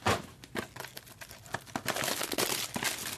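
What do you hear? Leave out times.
Plastic wrapping on sealed baseball card boxes and packs being crinkled and torn open by hand: irregular crackling throughout, with sharper tears now and then.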